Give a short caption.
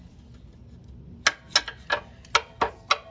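Hammer striking a steel mounting bolt on a 1968 Honda CT90 frame to drive it out.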